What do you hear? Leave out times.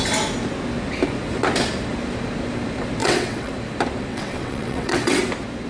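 Hard plastic clicks and taps from a Bruder toy delivery van being handled as its hinged side cargo door is opened and snapped shut.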